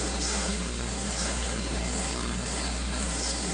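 Steady electrical mains hum, with faint strokes of a marker pen writing on flip-chart paper.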